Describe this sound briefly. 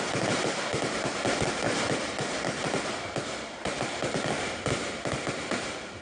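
Aerial fireworks display.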